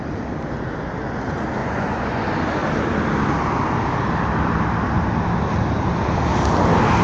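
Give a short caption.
Road traffic on a city street: a steady wash of engine and tyre noise.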